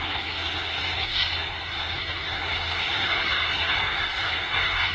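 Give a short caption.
Tractor engine running steadily under load while its mowers cut grass, a constant low drone with a hiss of cutting above it. It grows fainter as the tractor moves away.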